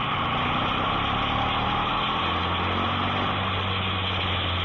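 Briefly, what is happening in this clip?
Motorcycle engine running at speed, heard from on board the bike.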